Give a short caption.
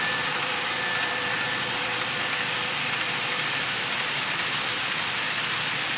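Model freight train behind an MTH ES44AC locomotive running on track.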